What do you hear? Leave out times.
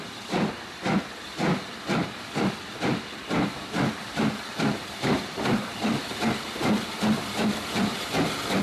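LSWR S15 4-6-0 No. 506 pulling away with a train.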